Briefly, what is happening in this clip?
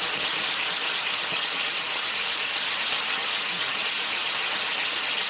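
Catherine wheel firework burning.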